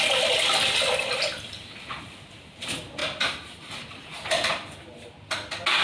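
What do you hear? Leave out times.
Detergent water sloshing and splashing in a plastic bucket as a cloth mop pad is dipped into it by hand.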